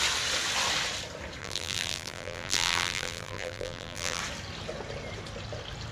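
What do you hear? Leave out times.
Water splashing onto packed earth in several separate splashes, the soil being wetted so it compacts further before the concrete floor is poured.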